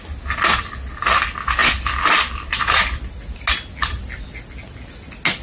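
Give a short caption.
A tabby cat chewing on a small snake it has caught.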